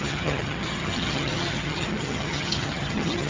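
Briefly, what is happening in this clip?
Garden hose spraying water against a car's body panels: a steady splashing hiss with small surges as the stream moves.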